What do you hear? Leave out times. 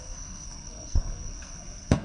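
Aerial fireworks shells bursting: six separate bangs at uneven intervals, some deep thuds and some sharper cracks, over a steady high-pitched trill.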